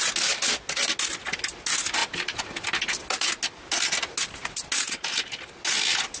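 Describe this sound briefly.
British £1 and £2 coins clinking against one another and sliding on a desk as they are sorted by hand: a rapid run of metallic clicks with short pauses.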